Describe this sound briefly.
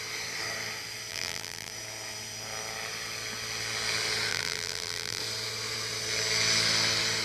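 Trex 450 clone electric RC helicopter in flight: the high whine of its motor and rotors.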